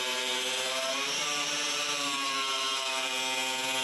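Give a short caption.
Compact circular saw running and cutting through a plastic barrel, with its blade set shallow. The motor whines steadily over the hiss of the blade in the plastic, and its pitch sags and recovers several times as the load changes.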